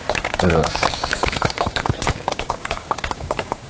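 A small group of people clapping their hands: dense, irregular sharp claps, several a second, with a few voices mixed in.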